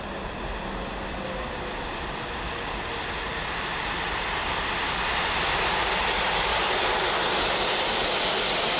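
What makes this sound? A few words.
passenger train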